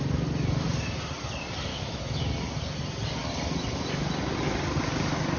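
A few short bird chirps over a steady low hum.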